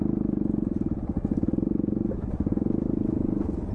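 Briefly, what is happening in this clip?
Motorcycle engine running at low revs as the bike rolls slowly over a rough, stony dirt track.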